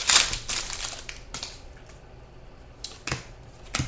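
Clear plastic wrapper of a trading-card pack crinkling in the hands for about a second and a half, then a few sharp clicks as the cards are handled.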